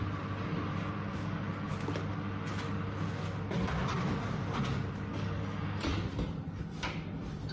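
A metal roasting tin being put into an oven: a run of clatters and knocks, loudest about three and a half seconds in, with more knocks after it as the oven door is worked. A steady hum runs underneath.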